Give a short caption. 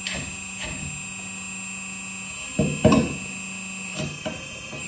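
Hydraulic pump of an RC Kabolite 970 excavator running with a steady electric hum while the arm works the bucket onto the quick coupler, with a few short knocks.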